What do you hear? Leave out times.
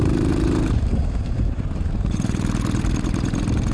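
Yamaha SR400's single-cylinder four-stroke engine and exhaust.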